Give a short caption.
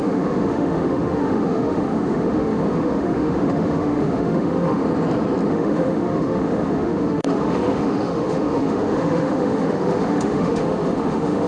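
Steady drone of jet engines and rushing airflow heard inside the cabin of an Airbus airliner at cruise.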